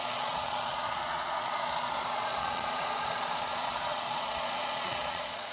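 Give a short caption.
Conair 1875 handheld hair dryer blowing air into refrigerator condenser coils to clear the dust, a steady rush of air with a faint motor hum.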